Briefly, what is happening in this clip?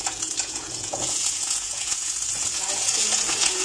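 Steady sizzle of hot oil in a frying pan on a gas stove, with a few light clicks of a spoon against the bowl and pan.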